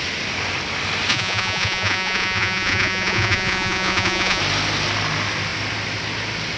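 Heavy rain falling on a flooded asphalt road, a steady hiss, with the low hum of a vehicle engine that grows louder about halfway through and fades near the end.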